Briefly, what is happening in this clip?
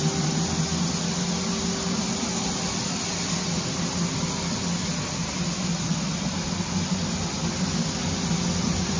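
Pallmann Spider multi-disc floor sander running steadily across bare hardwood: a constant motor hum under the hiss of the sanding discs.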